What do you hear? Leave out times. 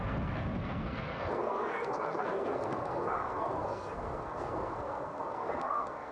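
Boeing F/A-18C Hornet's twin General Electric F404 turbofans running hard in a display pass.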